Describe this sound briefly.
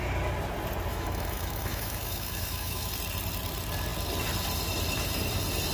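A vehicle engine running steadily, with a constant low rumble and noise.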